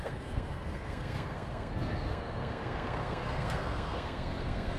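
Yamaha FZ motorcycle engine running as the bike sets off into street traffic, a steady low rumble growing a little louder.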